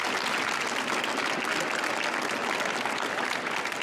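Audience applauding, a dense stretch of clapping that begins to thin out near the end.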